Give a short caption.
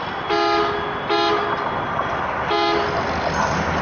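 ALCO WDM-3A diesel-electric locomotive approaching on broad-gauge track, its engine rumble coming up under a steady background of traffic noise.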